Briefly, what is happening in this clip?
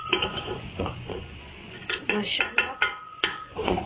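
Long metal spoon mixing cooked biryani rice in a metal pot: soft rustling of the rice broken by many irregular clinks and scrapes of the spoon against the pot, some ringing briefly.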